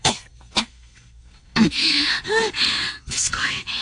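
A voice actor coughing: a few short sharp coughs, then a longer rasping bout of coughing and gagging.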